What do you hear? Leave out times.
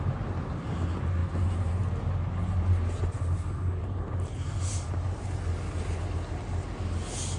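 Cat 323F excavator's diesel engine idling steadily as it warms up.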